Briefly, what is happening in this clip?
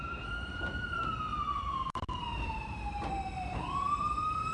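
An R160A-1 subway train's steady rumble at an elevated station.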